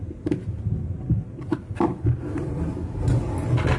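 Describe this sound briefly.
Screwdriver driving screws into the plastic body panel of a twin-tub washing machine, with scattered clicks, scrapes and plastic knocks as the panel is fastened.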